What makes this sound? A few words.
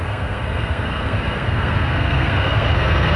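jet engine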